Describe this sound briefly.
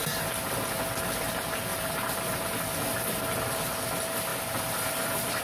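Vinegar broth boiling steadily in a pan of fish.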